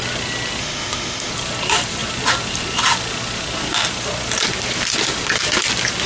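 Pocky snack packaging crinkling in the hands. A few scattered soft clicks come first, then a denser run of sharp crackles in the second half.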